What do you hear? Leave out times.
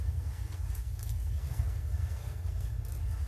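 Electroacoustic collage played over loudspeakers: a steady low mechanical drone with scattered crackles and clicks above it. It is built from layered, slowed-down recordings of a historic laundry mangle turning and plastic bottles squeezed between its rollers.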